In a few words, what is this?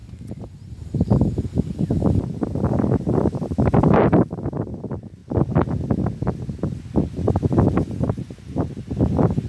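wind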